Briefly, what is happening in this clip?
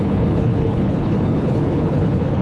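Cabin noise in an Airbus A320 on final approach and landing, heard from a window seat over the wing: a loud, steady rush of engines and airflow with steady engine tones that drift in pitch as thrust changes.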